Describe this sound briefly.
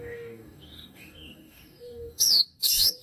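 Oriental magpie-robin (kacer) singing in four loud bursts of rapid, sharp, sweeping high notes, with softer twittering in between.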